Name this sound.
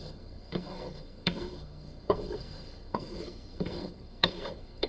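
spatula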